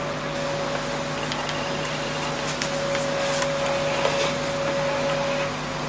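Acer eMachines E510 laptop booting up, faint: a steady thin whine that stops shortly before the end, with a few soft ticks.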